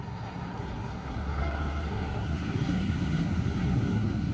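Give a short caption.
Mack LR Labrie side-loader garbage truck driving off, its engine rumbling as it pulls away.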